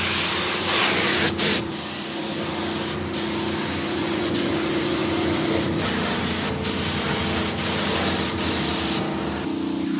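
Compressed-air gravity-feed spray gun hissing as it sprays paint onto a truck's sheet-metal panel, with several brief breaks. The spraying stops near the end.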